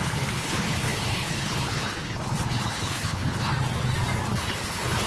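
Street traffic ambience: a steady low rumble of passing vehicles, with a few light clicks near the end.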